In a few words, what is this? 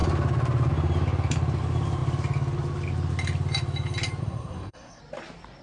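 vehicle engine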